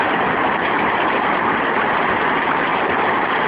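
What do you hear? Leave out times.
Steady rush of a shallow river running over rocks and rapids.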